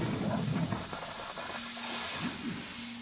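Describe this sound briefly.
CNC plasma cutting torch cutting 3/16-inch steel plate.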